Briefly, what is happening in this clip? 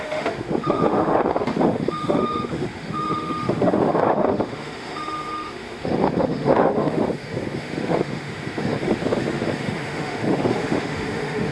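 JCB skid steer loader's engine running and repeatedly revving up and down as the machine manoeuvres, with its reverse alarm beeping in short evenly spaced pulses while it backs up.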